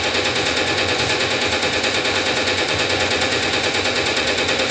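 A machine running steadily with a fast, even pulsing, about seven beats a second, and a faint steady hum.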